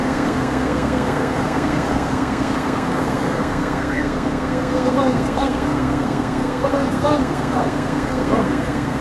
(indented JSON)
{
  "title": "wien iii - u-bahnhof erdberg",
  "date": "2009-10-02 16:45:00",
  "description": "u-bahnhof erdberg",
  "latitude": "48.19",
  "longitude": "16.41",
  "altitude": "160",
  "timezone": "Europe/Vienna"
}